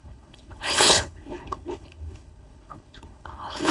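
A person chewing a juicy Japanese plum (sumomo), with soft wet mouth clicks, a short loud breathy rush of air about half a second in, and a juicy bite into the plum at the end.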